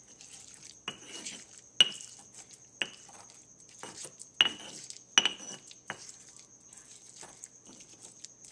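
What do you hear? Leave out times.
Stone pestle mashing food in a heavy stone mortar, knocking against the bowl in irregular sharp clicks, now and then two close together, over a faint steady hum.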